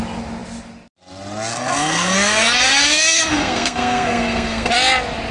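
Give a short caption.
Car engines heard in three short clips split by brief breaks. The first is an engine revving.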